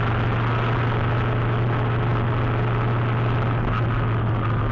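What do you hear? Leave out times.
Race car engine running loud at steady revs.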